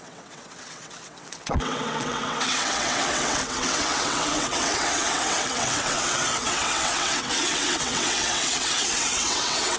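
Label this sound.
bandsaw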